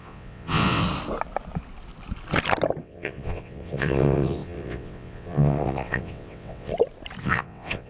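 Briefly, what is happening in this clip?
Muffled underwater sound picked up by an action camera while spearfishing.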